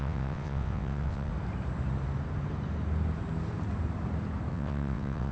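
Steady low rumble of city street ambience at night, dominated by traffic, with a few faint ticks over it.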